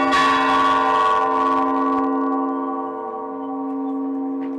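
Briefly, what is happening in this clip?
Russian Orthodox church bells ringing a loud festive Easter peal, many bells struck together over a steadily repeating low bell.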